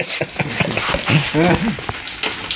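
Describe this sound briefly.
Lit sparklers crackling with a rapid run of sharp little pops and sizzle.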